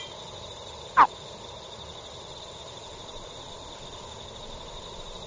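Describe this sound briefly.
Evening insect chorus, a steady high-pitched drone, with a few brief tones and clicks over it.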